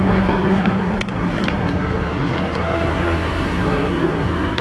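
Water pump motor running at a steady speed, a constant hum, pumping tide floodwater out of a flooded garage. A sharp click about a second in and a fainter one near the end.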